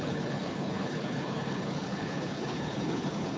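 Steady rushing noise inside an Airbus A321 cockpit in flight on approach: airflow over the airframe and the jet engines, with a faint steady high tone over it.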